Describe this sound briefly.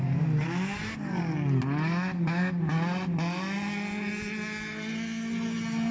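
Engines of several hobby-class autocross cars revving on a dirt track, their pitch climbing and dropping with throttle and gear changes.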